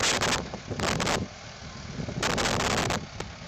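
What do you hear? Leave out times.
Case 590 Super M backhoe loader's diesel engine running steadily.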